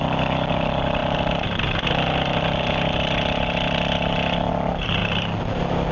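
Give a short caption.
Yamaha V-Star 650's air-cooled V-twin engine running steadily at road speed, heard from the rider's seat with wind rushing over the microphone.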